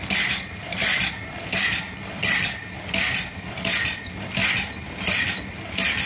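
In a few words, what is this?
sawmill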